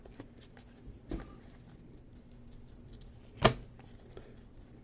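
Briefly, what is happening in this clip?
A stack of trading cards handled by gloved hands, the cards sliding and flicking against each other in soft, scattered clicks.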